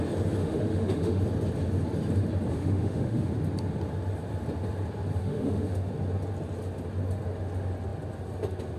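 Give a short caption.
Tram running along its track, heard from inside the driver's cab: a steady, loud rumble of wheels on rails and running gear.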